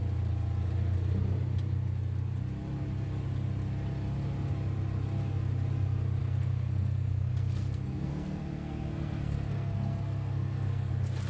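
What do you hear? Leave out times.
Polaris General UTV's twin-cylinder engine running as it drives a rough dirt trail.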